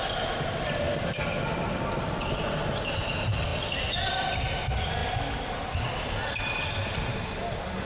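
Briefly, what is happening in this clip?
Floorball game in a large echoing sports hall: repeated sharp clacks of sticks and the plastic ball, with players' shouts and calls.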